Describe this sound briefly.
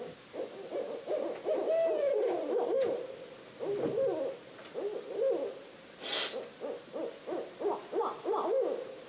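Two barred owls calling together: fast runs of overlapping hoots, broken by a few long wails that rise and fall, in three bouts with short pauses between.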